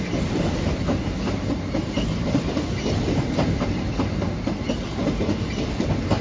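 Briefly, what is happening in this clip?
Covered steel freight wagons rolling past close by: a steady rumble of steel wheels on rail with continual clickety-clack over the rail joints.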